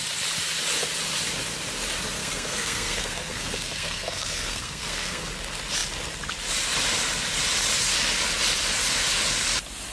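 Marinated pork offal sizzling on a wire grill over a wood fire, with marinade dripping onto the hot coals: a dense steady hiss with a few small pops. It grows louder for the last few seconds and cuts off suddenly near the end.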